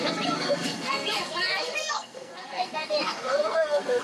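A babble of several distant voices talking over one another outdoors, with a short falling call just before the middle.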